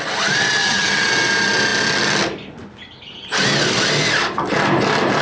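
Cordless drill driving screws through a metal latch into a wooden beam, in two runs: a steady whine for about two seconds, a pause, then a second run with the pitch wavering as the motor speed changes.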